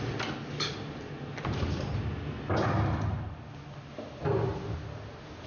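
ALGI bed elevator's sliding doors running, with a thump and a rushing slide about two and a half seconds in and another thump about a second and a half later. A steady low hum runs under the first half.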